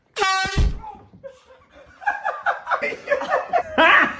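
A handheld canned air horn blasts once, loud and short, about half a second in; then laughter follows.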